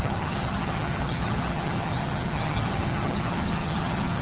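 Steady outdoor background on a golf course: a constant low rumble, with a faint short chirp from a bird about two and a half seconds in.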